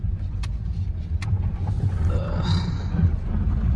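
Steady low rumble of a car's engine and road noise heard inside the cabin while driving, with a couple of faint clicks in the first second and a half.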